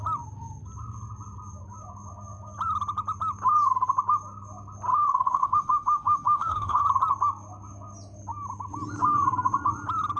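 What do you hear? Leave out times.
Zebra dove (local perkutut) singing steadily.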